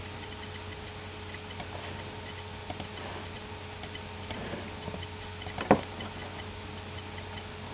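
A handful of sharp computer mouse clicks, spaced irregularly, the loudest a little after five and a half seconds in, over a steady low hum of room and computer noise.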